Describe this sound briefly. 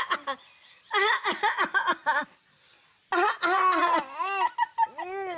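Baby's voice: quick runs of short, high squeals and giggle-like sounds.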